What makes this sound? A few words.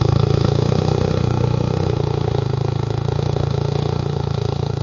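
motorcycle engine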